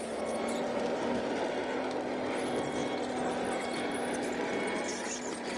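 Steady motor whir of a radio-controlled model Komatsu D65PX bulldozer on the move, with a constant hum under it.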